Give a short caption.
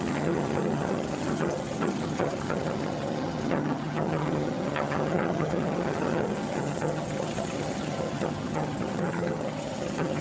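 Komatsu PC230-11 hydraulic excavator's diesel engine running steadily under load while the bucket scrapes into a gravelly bank, with frequent short knocks and clatters of stones and rock throughout.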